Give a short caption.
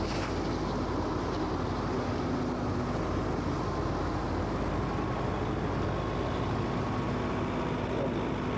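Sonalika Tiger and Kubota tractors' diesel engines running steadily under load, their rotavators churning through flooded paddy mud and water.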